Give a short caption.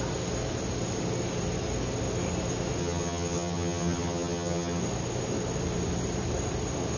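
A steady high-pitched whine over a faint low hum.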